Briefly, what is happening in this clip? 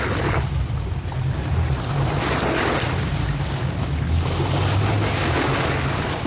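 Wind buffeting the microphone over small waves washing onto a sandy shore, the surf rising and falling in swells.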